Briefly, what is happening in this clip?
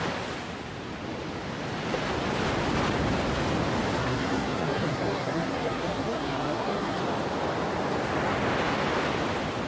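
Wind gusting across the microphone.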